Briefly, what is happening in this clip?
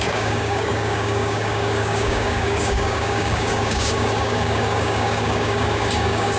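A steady low mechanical hum, with a few soft knocks and rustles as a person gets up and moves about.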